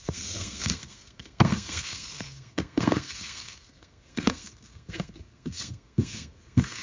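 A fabric ribbon being untied and slid off a cardboard gift box: about three rustling swishes of ribbon over the box in the first half, then a run of short light taps and knocks of hands and ribbon against the box.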